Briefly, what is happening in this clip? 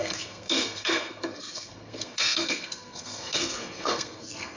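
Metal ladle stirring a watery mutton curry in a stainless steel pot, scraping and knocking against the pot's sides in irregular strokes.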